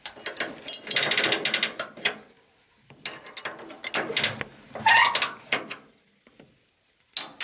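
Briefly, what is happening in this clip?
Scattered clattering and handling noises with short silences between them, and two brief rising squeaks.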